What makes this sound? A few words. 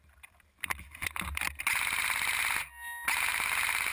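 airsoft gun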